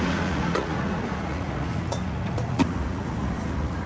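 Steady street traffic with the low hum of passing engines, and three short, sharp clicks.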